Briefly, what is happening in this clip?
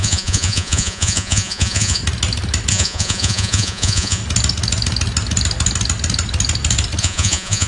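Yamaha XV535 custom bobber's V-twin engine idling steadily with an even, rapid low pulse and a solid, full sound.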